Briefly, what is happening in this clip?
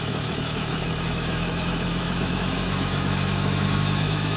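Remote-control toy auto rickshaw driving, its small electric drive motor and gears running with a steady hum.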